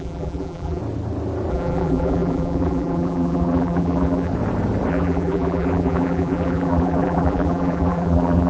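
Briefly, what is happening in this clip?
Vought F4U Corsair fighter's radial engine and propeller droning steadily through an Immelmann.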